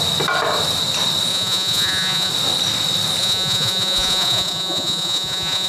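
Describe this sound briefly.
Sliced onions bubbling and sizzling in a non-stick frying pan.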